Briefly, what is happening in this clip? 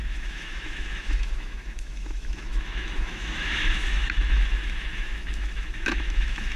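Wind buffeting a helmet camera's microphone as a downhill mountain bike rattles over a rough dirt trail.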